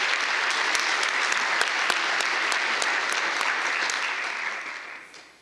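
Audience applauding, even and sustained, dying away near the end.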